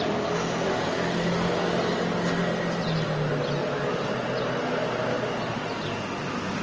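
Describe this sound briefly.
City street ambience dominated by a steady engine hum.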